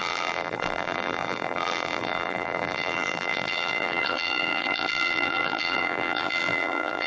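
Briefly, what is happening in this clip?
Train running on the rails, a steady rumble with a regular rhythmic clatter.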